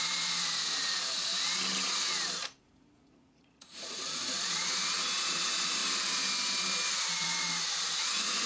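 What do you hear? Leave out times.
Small electric drill with a thin bit boring holes through a guitar's rosewood fretboard into the neck's dovetail joint, to find the joint's pocket for a neck reset.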